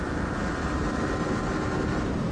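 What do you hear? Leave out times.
Fully faired sport motorcycle's engine running at highway speed, around 70 km/h, mixed with wind noise, picked up by an earphone mic inside the rider's helmet.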